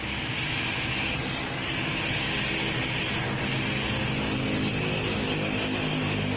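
Electric heat gun blowing a steady stream of hot air, heat-shrinking window tint film onto car glass; the airflow hiss swells and eases as the gun is moved. A low drone grows louder near the end.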